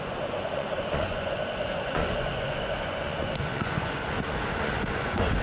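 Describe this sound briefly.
E233-series electric commuter train pulling into the platform as it slows, with wheels rumbling on the rails and a whine that slowly drops in pitch.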